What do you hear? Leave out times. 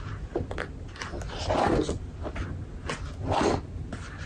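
Paper pages rustling faintly as printed curriculum sheets are handled and leafed through, in a few short scattered bursts.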